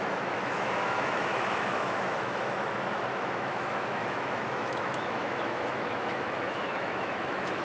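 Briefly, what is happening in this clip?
Steady running of an idling truck engine, with people talking faintly behind it.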